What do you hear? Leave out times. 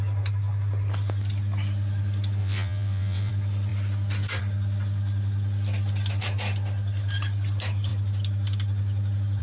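A steady low hum throughout.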